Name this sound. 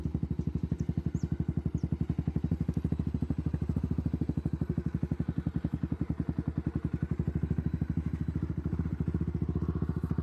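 motorcycle exhaust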